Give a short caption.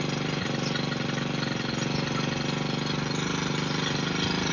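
Petrol brush cutter engine idling steadily.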